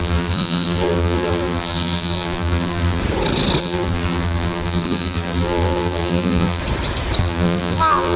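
Domestic calico cat purring faintly while being stroked, the purr swelling and fading in a slow even rhythm about every second and a half with its breathing.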